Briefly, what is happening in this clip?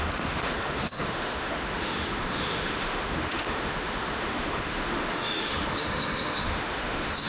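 Steady river-bank ambience of flowing water, with a small bird chirping in short runs of quick notes. A few light clicks come through.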